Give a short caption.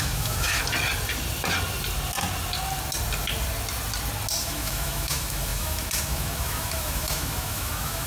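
Metal spatula scraping and clicking against a steel wok while minced garlic fries in hot oil, with many sharp taps over a soft sizzle.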